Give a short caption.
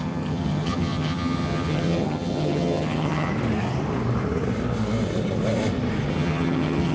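Sidecar motocross outfits' engines racing on a dirt track, revving up and down again and again as the outfits accelerate, brake and pass.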